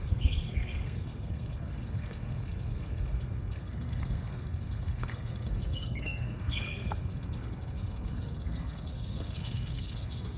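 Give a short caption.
Outdoor ambience: small birds chirping on and off over a low steady rumble.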